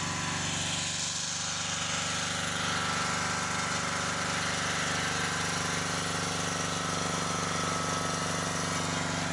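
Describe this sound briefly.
Generator engine running steadily, a constant mechanical hum.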